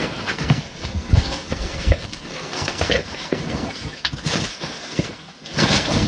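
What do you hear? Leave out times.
A caver's overalls and boots scraping, shuffling and knocking against rock while crawling into a narrow squeeze, in irregular scrapes with no rhythm.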